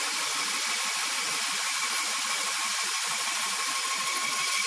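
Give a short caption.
Horizontal band sawmill cutting lengthwise through a green ironwood log: a steady high whine and hiss of the blade in the wood, with two even whistling tones.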